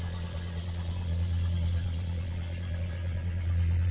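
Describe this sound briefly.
Cessna 172 Skyhawk's four-cylinder Lycoming engine and propeller at full power on take-off.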